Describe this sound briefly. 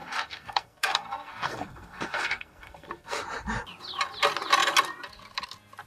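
Rustling and scraping of a Christmas light string as it is wound around a wire frame on a wooden board.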